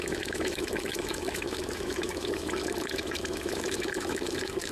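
Chicken sizzling and bubbling in a clay handi, a steady hiss with many small crackles, as it starts to fry in freshly added cooking oil with its cooking liquid nearly boiled off.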